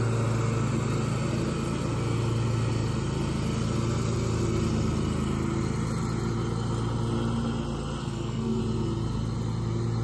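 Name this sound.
lawn mower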